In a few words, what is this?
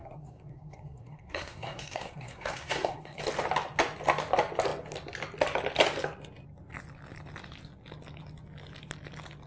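plastic toy parts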